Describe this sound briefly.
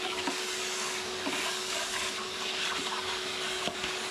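Vacuum cleaner running steadily with a constant motor whine and suction hiss, with scattered clicks and rattles from the nozzle working over the seats.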